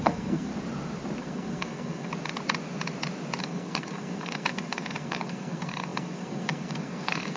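Irregular small clicks and scrapes of a hot glue gun being worked at a hole in a kayak hull, pressing glue in around a zip tie, over a faint steady hum.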